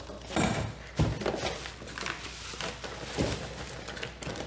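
Packaging being handled: plastic bags and bubble wrap rustling and crinkling, with three sharp knocks, about half a second, a second and three and a half seconds in.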